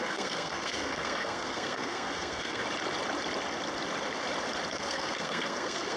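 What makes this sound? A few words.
river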